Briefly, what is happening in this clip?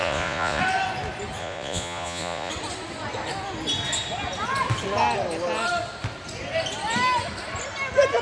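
A basketball bouncing on a hardwood court during a game, with a steady mix of spectators' and players' voices.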